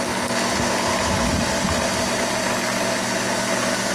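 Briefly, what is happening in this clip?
Nespresso Vertuo Plus coffee machine brewing, a steady mechanical hum from its pump and the capsule spinning as coffee pours into the mug.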